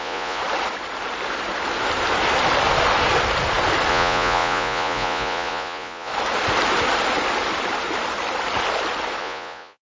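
Steady rushing, splashing water that fades in at the start, dips briefly about six seconds in and cuts off abruptly about nine and a half seconds in.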